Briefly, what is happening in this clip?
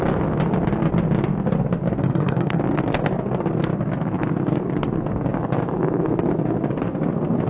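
Falcon 9 rocket in powered ascent under its first-stage Merlin engines: a steady, loud roar with a dense crackle running through it.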